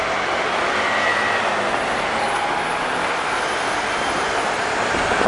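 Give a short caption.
City street traffic.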